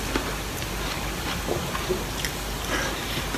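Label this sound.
chewing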